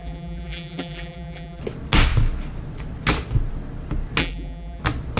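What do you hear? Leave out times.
Trading cards and packs handled on a tabletop: scattered light taps and clicks.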